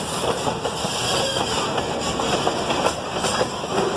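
Freight cars rolling past close by: steel wheels clattering over the rails in an uneven run of clicks and clanks, with short squealing tones from the wheels now and then.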